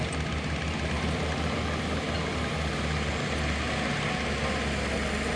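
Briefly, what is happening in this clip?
Heavy diesel construction machinery running steadily.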